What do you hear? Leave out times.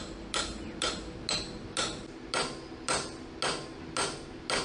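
Hammer striking steel on a StuG III G tank's final drive assembly, tapping a part home with a long even run of blows.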